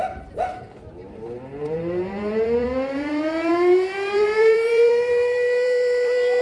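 Fire station siren winding up: its tone rises steadily in pitch for about four seconds, then settles into a loud steady wail.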